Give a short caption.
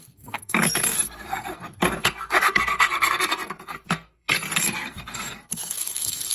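Quick, scratchy strokes rubbing over a wooden tabletop.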